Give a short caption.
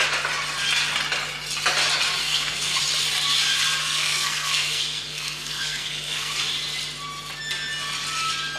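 Light metallic clinking and rustling, with short ringing touches, over a steady low electrical hum.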